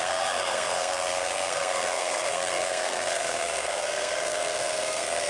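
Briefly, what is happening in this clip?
New Holland 3630 tractor's diesel engine running hard at high revs under heavy load while dragging a disc harrow through loose dirt.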